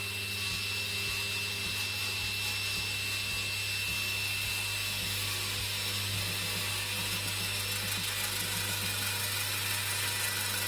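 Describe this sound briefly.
Table saw running steadily, its blade shaving a wooden blank into a round dowel as a cordless drill turns the blank slowly in a lathe jig.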